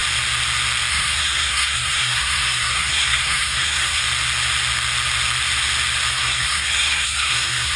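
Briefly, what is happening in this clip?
Steady drone of a Beechcraft BE33 Debonair's piston engine and propeller under a loud, even rush of wind over the wing-mounted camera, in low-level flight at about 170 mph.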